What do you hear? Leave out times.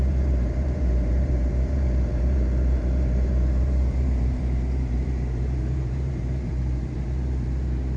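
Small diesel engine of a Carrier trailer refrigeration unit running steadily with a low hum.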